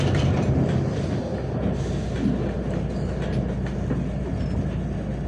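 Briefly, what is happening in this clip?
Interior of a MAZ-105 articulated city bus under way: the diesel engine drones strongly with drive and road rumble.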